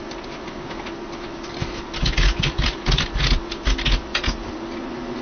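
Typing on a computer keyboard: a few scattered key clicks, then a quick run of keystrokes starting about one and a half seconds in and lasting about three seconds.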